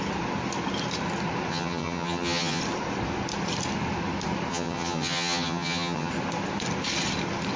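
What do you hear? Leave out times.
Broken pieces of Parle-G biscuit being stirred and dropped by hand in a glass bowl: faint scattered crisp crackles and scrapes.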